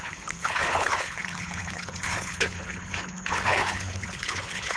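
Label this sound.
wading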